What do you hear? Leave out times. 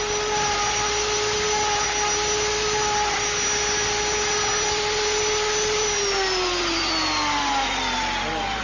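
Electric plunge router running with a steady high whine as its bit cuts into wooden window-frame stock.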